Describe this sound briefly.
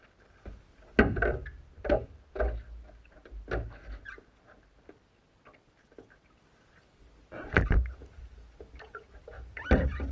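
Water splashing and sloshing around a sea kayak as the paddler capsizes and rolls back upright in a butterfly roll, a busy stretch of splashes and hits.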